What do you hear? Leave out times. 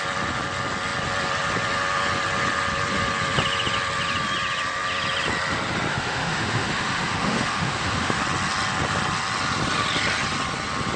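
A small brush-cutter engine fitted to a bicycle runs as the bike rides along the road.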